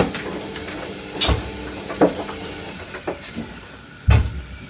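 Scattered knocks and clunks of someone climbing up at the counter and handling the kitchen window exhaust fan: about five separate knocks, the loudest about four seconds in.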